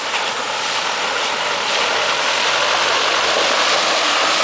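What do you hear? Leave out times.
Off-road 4x4 engines running at low speed as the vehicles crawl through a shallow stream, with water splashing and sloshing around the tyres.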